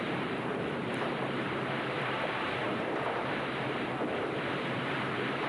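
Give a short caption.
Loud, steady rushing roar of rockets being fired in battle.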